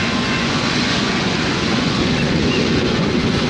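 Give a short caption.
A grain train's hopper cars rolling away over the rails as a steady hiss of wheel and rail noise.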